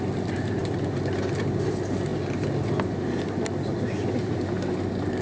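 Cabin noise aboard an Airbus A330-300 taxiing: the engines' steady low hum and airflow drone, with a few faint clicks and rattles.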